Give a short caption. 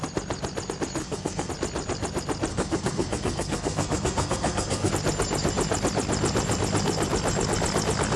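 An engine running with a rapid, even pulse, growing gradually louder.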